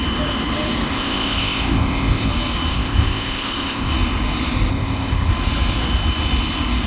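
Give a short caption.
Light single-engine turbine helicopter running on the ground with its rotors turning: a steady turbine whine over a heavy low rumble.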